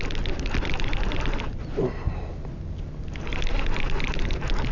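Fishing reel cranked fast in two bursts of whirring clicks, a pause of about a second and a half between them, as a small hooked fish is reeled in.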